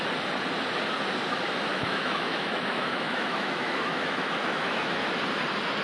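Steady rushing water, an even unbroken wash of noise.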